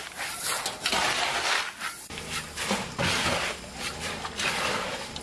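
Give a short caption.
A shovel scraping into and tossing wet gravelly sand in a steel trailer bed.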